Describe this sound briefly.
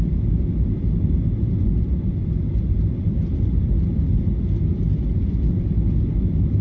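Steady airliner cabin noise: a loud, even low rumble of engines and airflow heard from inside the passenger cabin, with faint steady high tones above it.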